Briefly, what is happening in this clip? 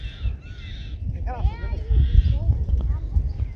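Wind rumbling on the microphone.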